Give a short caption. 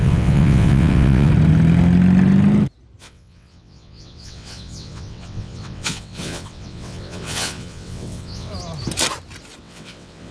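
Military truck engine running.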